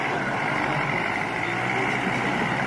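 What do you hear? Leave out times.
Forestry tractor's engine running steadily under load as it pushes its wheels through deep mud, with a steady high whine over the low engine note.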